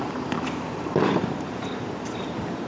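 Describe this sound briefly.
Tennis serve.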